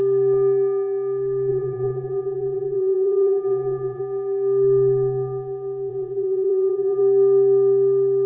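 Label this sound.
singing bowl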